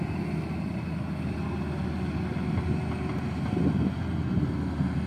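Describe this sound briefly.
Heavy diesel trucks and construction machines running.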